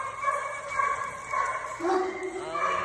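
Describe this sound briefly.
Dogs vocalizing in play.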